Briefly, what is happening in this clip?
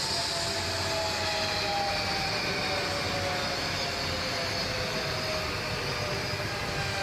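Regional passenger train running past with a low rumble of wheels on rail and a whine that falls slowly in pitch.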